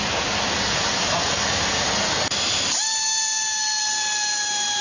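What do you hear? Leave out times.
Pneumatic strapping tool working on plastic strap around a bale: a steady air hiss.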